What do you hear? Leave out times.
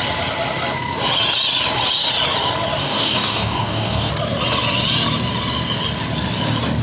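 Electric motor and gearbox of a 1/10-scale RC crawler whining as it crawls over loose dirt and clods.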